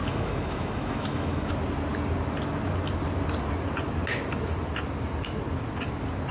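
Chewing and small mouth clicks of someone eating roti prata by hand, with one sharp click a little past halfway.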